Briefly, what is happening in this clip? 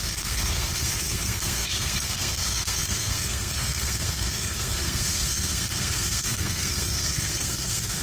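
Diced onion and sliced peppers sizzling steadily in olive oil in a black steel pan over a wood fire, with a few sharp pops.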